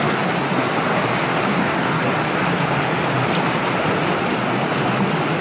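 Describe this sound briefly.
Stream water rushing down a small rocky cascade.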